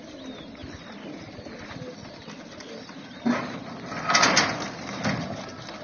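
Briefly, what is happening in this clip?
A flock of young racing pigeons taking off from their loft and flying round: a clatter of many wings flapping, coming in several long bursts with short lulls.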